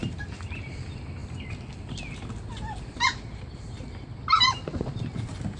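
Puppies yelping: two short, high-pitched yelps about a second apart past the middle, the second the louder, with fainter squeaks before them.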